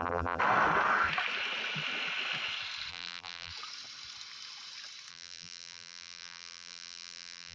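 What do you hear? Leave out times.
Underwater camera sound: a quiet hiss with a few faint low knocks.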